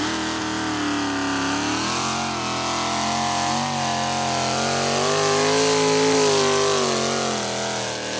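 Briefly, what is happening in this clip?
Pulling pickup truck's engine running hard at high revs through open exhaust stacks while dragging a weight-transfer sled; the pitch wavers up and down as the truck fights for traction.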